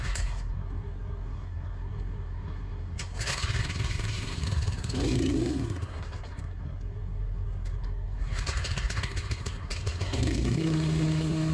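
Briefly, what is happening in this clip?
Small gasoline engine of a pressure washer starting and running steadily.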